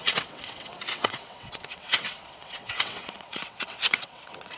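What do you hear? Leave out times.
Alpine skis shuffling back and forth on coarse, granular snow.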